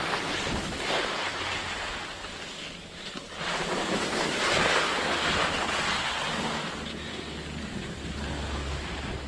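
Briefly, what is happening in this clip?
Wind buffeting a helmet-mounted camera's microphone while skis scrape and hiss over firm snow.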